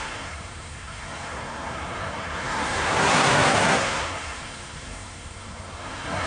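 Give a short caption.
Ocean surf.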